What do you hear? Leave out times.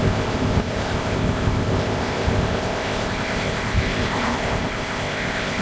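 Multirotor drone's electric motors and propellers whirring, picked up by the drone's own onboard camera: a steady hum of stacked tones whose pitch wavers slightly up and down as the throttle shifts.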